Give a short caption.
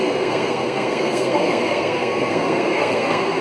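Alstom AS02 steel-wheeled metro train running at speed, heard from inside the car: a steady noise of wheels on rails that holds an even level throughout.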